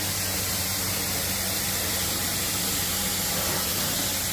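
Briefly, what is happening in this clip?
Carpet-cleaning extraction wand working over carpet: a steady hiss of spray and vacuum suction, with a low steady hum from the extraction machine's motor beneath it.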